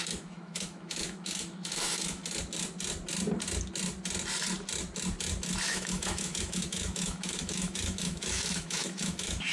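Rotary selector switch of a Marantz 2015 receiver being turned back and forth through its detents, a rapid run of clicks several a second, as it is worked to spread DeOxit contact cleaner over its contacts. The clicking stops near the end.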